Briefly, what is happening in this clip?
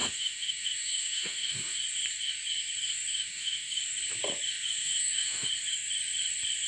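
Crickets chirping in a steady, fast-pulsing trill, with a few faint knocks.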